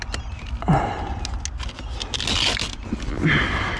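Corrugated plastic wire loom crinkling and scraping as a bundle of wires is worked out of it by hand, in a few rustling spells with light clicks.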